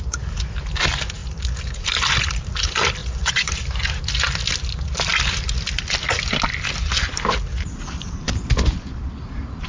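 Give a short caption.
Spade digging in a wet, waterlogged trench: irregular scrapes and chops of the blade working in mud and standing water.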